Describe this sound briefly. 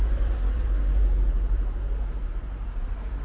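A box truck driving slowly past close by on a brick-paved street.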